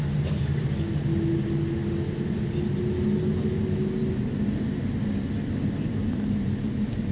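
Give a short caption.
Steady low rumble of a Boeing 787 taxiing slowly, heard from inside the cabin.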